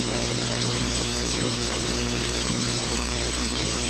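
Steady electrical mains hum, a low buzz with many evenly spaced overtones, over a constant hiss on an open audio line.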